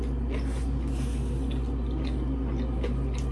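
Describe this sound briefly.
Close-up chewing and crunching of raw cucumber slices topped with rice, heard as many small crisp clicks and crunches over a steady low hum.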